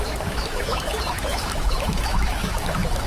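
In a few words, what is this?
creek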